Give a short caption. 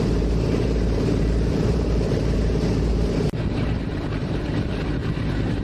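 A ferry's engines droning steadily with a deep hum under a rushing noise.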